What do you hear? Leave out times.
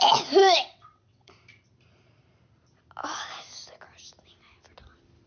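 A young person's wordless vocal noises of disgust: a short sound.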